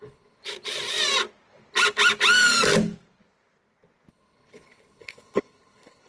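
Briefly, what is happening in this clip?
Cordless drill driving screws into pressure-treated wooden deck blocking.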